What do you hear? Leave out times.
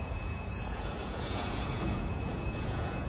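Freight train of container flatcars rolling past: a steady low rumble of wheels on the rails, with thin high wheel squeals coming and going.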